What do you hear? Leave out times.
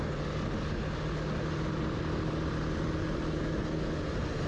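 Bajaj Pulsar 220F's single-cylinder engine running at a steady cruise under a constant rush of riding noise, its pitch holding nearly even.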